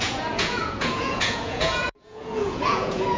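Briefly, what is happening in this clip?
Background chatter of children and adults in a busy indoor play hall.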